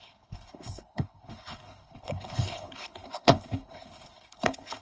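A paper-covered album photobook being handled and lifted out of its cardboard box: soft paper and card rustling with a few light taps, the sharpest about three and a half seconds in.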